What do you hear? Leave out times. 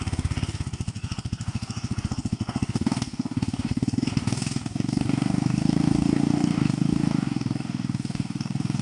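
Small motorbike engines running on a dirt trail.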